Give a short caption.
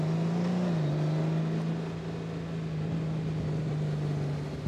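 2021 Honda Gold Wing DCT's flat-six engine running under the rider.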